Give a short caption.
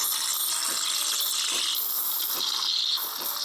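Gevi 20 Bar espresso machine's steam wand, its Panarello removed, hissing steadily and loudly into a pitcher of milk with the tip held at the surface.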